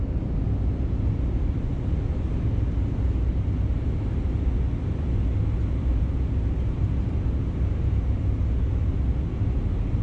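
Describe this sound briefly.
Steady low machine rumble with an even hiss from cleanroom equipment and ventilation, unchanging throughout.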